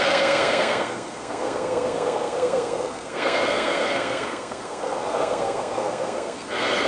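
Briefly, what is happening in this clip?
A man's slow, deep recovery breathing after exercise, heard quietly close to the mic.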